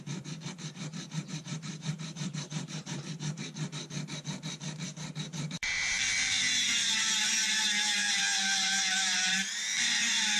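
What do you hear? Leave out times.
A hand file rasping quickly and evenly against the steel rivet of a pair of scissors.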